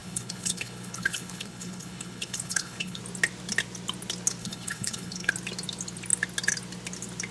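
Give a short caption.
Small vivarium waterfall trickling faintly, with scattered light drips over a low steady hum.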